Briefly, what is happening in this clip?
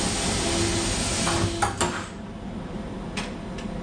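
Berlin U-Bahn small-profile train on line U1 departing a station. Door-closing warning beeps sound.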